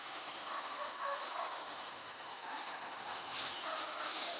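Steady, high-pitched chorus of forest insects, droning without a break.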